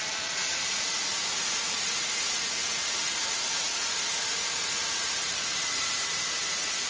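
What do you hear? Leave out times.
Steady hiss with the faint, thin whine of a model helicopter's glow engine and rotor running in flight above it.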